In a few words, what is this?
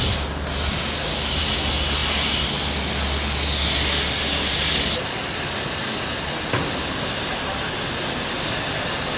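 steam locomotive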